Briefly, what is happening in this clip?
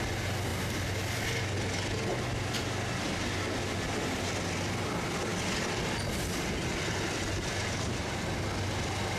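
Amtrak passenger train of Amfleet cars rolling past.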